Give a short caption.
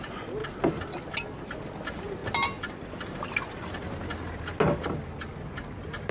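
Sparse, irregular faint clicks and knocks in a quiet room.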